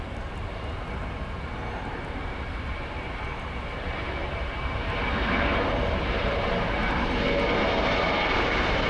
Soundscapes > Urban
Airport, Exterior, Orlando International (MCO) June 2024
Exterior, Orlando International Airport (MCO) 5 June 2024, around 7PM. Unprocessed stereo recording near a runway in the "Commercial Parking Lot" used by taxis, buses, and other shuttle services. You can hear passenger jets taking off and landing, some automobiles driving by, and taxi and uber drivers speaking in the background. Also some birds chirping along with other random sounds. The runways are oriented north to south. Microphones were facing east. I estimate the closest runway was about a mile away. That day the jets were approaching from the north and departing to the south. Edited to eliminate wind noise, but some remains. Volume raised. Otherwise, no EQ, Compression, or other processing was used. I would like to check it out.
Airport, Ambience, Exterior, Field-Recording, Passenger-jet